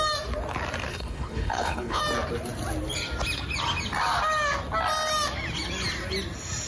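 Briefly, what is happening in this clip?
Birds calling.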